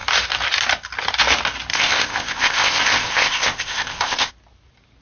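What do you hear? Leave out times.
Brown kraft paper crinkling and rustling as hands unwrap a small paper-wrapped package. A few light handling taps come first.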